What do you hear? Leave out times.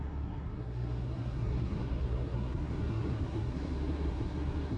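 BMW 335is Convertible's electro-hydraulic three-piece retractable hardtop folding down: a steady hum of the roof motor over a low rumble.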